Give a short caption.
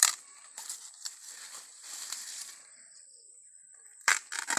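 Fibrous sheaths being torn off a fresh bamboo shoot by hand. The tearing comes in bursts.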